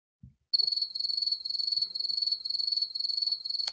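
Cricket chirping: a steady, high, rapidly pulsing trill that starts under a second in and cuts off suddenly just before the end.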